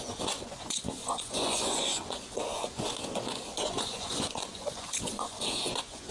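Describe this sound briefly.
Sesame seeds being chewed by mouth: dense, fine crunching and crackling clicks, spoonful after spoonful.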